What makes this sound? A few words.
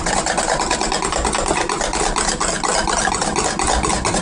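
whisk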